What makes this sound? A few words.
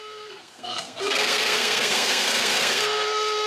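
radio signal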